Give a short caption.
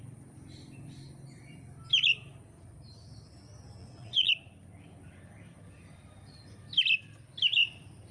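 Oriental magpie-robin (kacer) singing.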